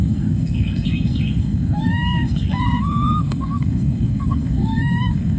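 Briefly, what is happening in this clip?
Baby macaques calling.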